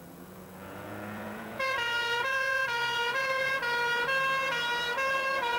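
Two-tone emergency-vehicle horn alternating steadily between two pitches. It cuts in suddenly about two seconds in, over the low sound of passing traffic.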